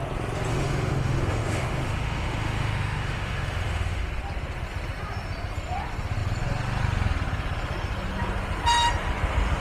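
Street traffic heard while riding along a city road: a steady low rumble, with one short high beep about eight and a half seconds in.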